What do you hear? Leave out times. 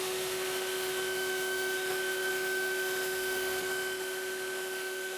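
Numatic Hetty HET 200A vacuum cleaner running steadily with a constant whine, its open hose socket sucking at a ping-pong ball.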